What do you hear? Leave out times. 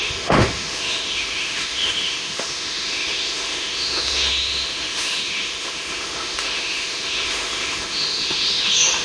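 Forest birds singing.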